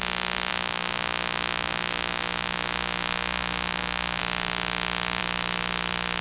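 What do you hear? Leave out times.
Steady electrical hum and hiss with no voice in it, the sound of a dead or disconnected microphone feed.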